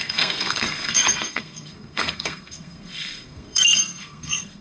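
Rustling handling noise, then short metallic clinks with a brief ring: one about a second in, a louder one just before four seconds, and a smaller one just after it.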